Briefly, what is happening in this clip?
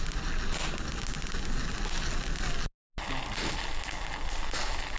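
Wood fire crackling with many sharp pops and clicks.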